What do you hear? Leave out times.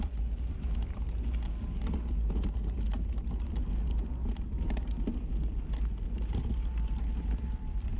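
Mountain bike riding over a rough trail: a steady low rumble with frequent clicks and rattles throughout.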